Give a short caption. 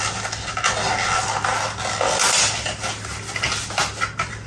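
Cardboard four-pack box of beer cans being opened by hand: scraping and rustling of the cardboard.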